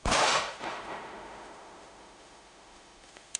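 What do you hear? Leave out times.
Nico firecrackers.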